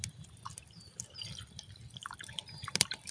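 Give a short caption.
Mostly near silence with a few faint clicks.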